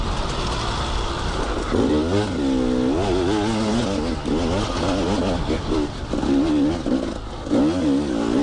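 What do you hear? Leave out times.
Enduro dirt bike engine under way on a trail, repeatedly revving up and easing off as the throttle is worked.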